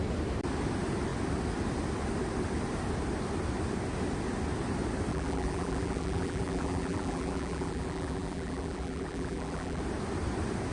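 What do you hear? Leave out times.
Steady, loud rush of river water pouring through the chutes, a waterfall and rapids.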